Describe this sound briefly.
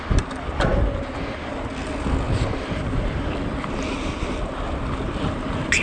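Wind buffeting the microphone with a steady low rumble.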